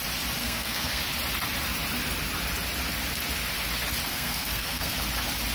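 Heavy rain pouring down steadily on trees and grass, an even hiss with no breaks.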